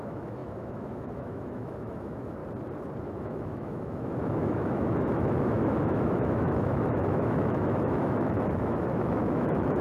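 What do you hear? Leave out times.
Lava fountain erupting.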